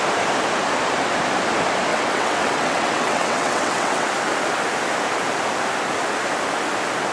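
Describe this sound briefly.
Rushing white water of river rapids.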